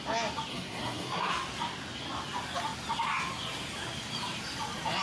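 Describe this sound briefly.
Chickens calling on and off, with a few sharp clicks or knocks.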